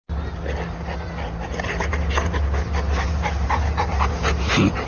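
Dog panting in quick, even breaths, about three a second, over a steady low rumble, with one short, louder sound near the end.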